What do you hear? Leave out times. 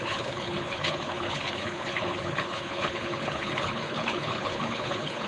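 A pot of chicken noodle soup boiling steadily under napa cabbage leaves, with a few faint clicks as a plastic spatula is pushed through the leaves.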